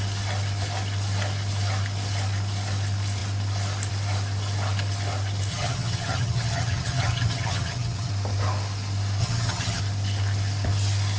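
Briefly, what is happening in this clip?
Thick chilli sambal sizzling in a non-stick wok while a wooden spatula stirs and scrapes through it.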